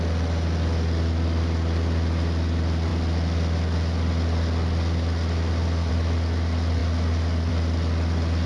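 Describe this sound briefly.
Cessna 152's four-cylinder Lycoming engine and two-blade propeller running steadily in flight, heard from inside the cabin as a constant low drone that holds the same pitch throughout.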